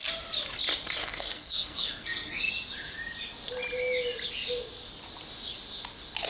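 Birds chirping and singing, with a few light clicks and taps near the start as a plastic shampoo bottle and its measuring cap are handled.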